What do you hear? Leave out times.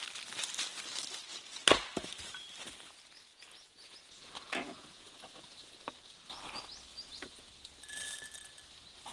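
Axe chopping wood.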